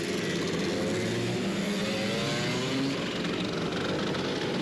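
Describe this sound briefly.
A long column of Vespa scooters and Simson mopeds riding past close by, one after another. Their small engines, many of them two-strokes, run and rev in a loud, continuous overlapping drone, each engine note rising and falling as it goes by.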